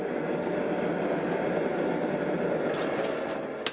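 A steady low roar of noise with no distinct strikes in it, cutting off abruptly at the end.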